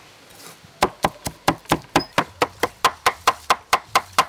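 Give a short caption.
Cleaver chopping garlic cloves on a thick wooden chopping block. First come a handful of separate heavy strikes.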